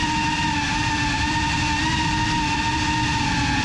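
GEPRC Cinelog35 ducted cinewhoop drone's brushless motors and propellers whining steadily at cruising throttle, the pitch wavering slightly, heard close up from the camera on the drone.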